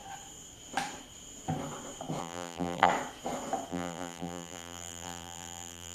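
Wooden rolling pin rolling poori dough on a wooden board: a run of soft, repeated rolling strokes with a couple of sharper knocks of the pin, about half a second in and about two and a half seconds in, the strokes stopping shortly before the end.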